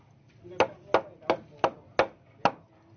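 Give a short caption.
A machete knocked down through a sailfish on a wooden plank, its back struck with a wooden stick.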